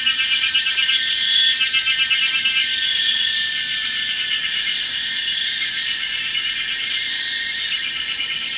水上巷, 桃米里 Puli Township - Cicadas cry
Cicadas cry
Zoom H2n MS+XY
Nantou County, Puli Township, 水上巷, 10 June